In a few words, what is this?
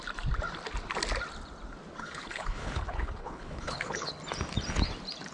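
fish splash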